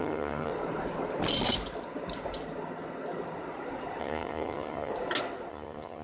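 Car driving, heard from inside the cabin: steady tyre and engine noise. A brief loud knock or bump comes about one and a half seconds in, and a sharp click about five seconds in.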